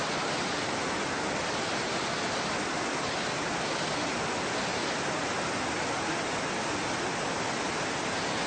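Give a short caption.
Waterfall: a steady, even rush of water falling over rock.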